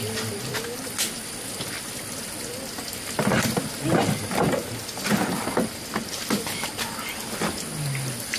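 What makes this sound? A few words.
knocks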